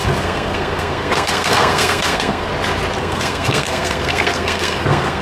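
Small metal spacer sleeves for a transmission pan gasket clicking lightly against each other as they are handled, a scatter of faint clicks in two clusters over a steady background hiss.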